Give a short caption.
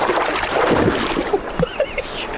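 Running river water over rocks.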